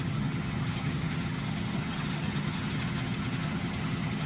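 Diesel engine of farm machinery running steadily at an even speed.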